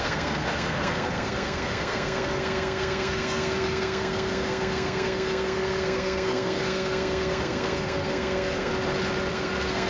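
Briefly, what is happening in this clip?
Running noise inside a JR West 117 series electric train at speed: the steady whine of its MT54 traction motors and gears holds an even pitch over the continuous rumble of the wheels and running gear.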